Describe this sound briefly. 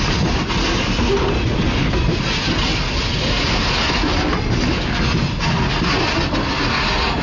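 Freight train of open-top gondola cars rolling slowly past at close range: steel wheels rumbling and clicking over the rail joints.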